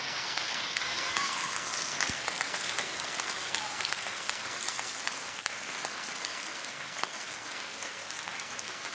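Theatre audience applauding, breaking out at once and easing off slowly.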